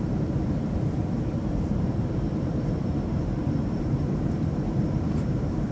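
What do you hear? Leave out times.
Steady cabin noise inside a Southwest Airlines Boeing 737 climbing out after takeoff: a dense, even low rumble of the CFM56 turbofans and airflow, with a faint high whine above it.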